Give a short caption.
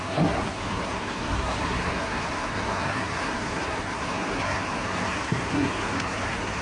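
Steady rain falling on a swimming pool's water and the surrounding patio and garden, an even hiss that holds throughout.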